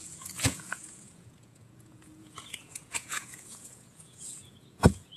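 Rustling of leaves and twigs as a long wooden pole is handled among plants, with a few sharp knocks, a loud one about half a second in and the loudest about four and a half seconds in.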